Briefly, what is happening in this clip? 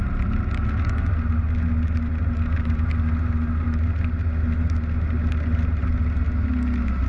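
Kawasaki Ninja motorcycle engine under way.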